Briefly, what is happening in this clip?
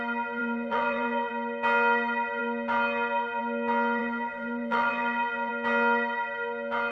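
A swinging church bell ringing.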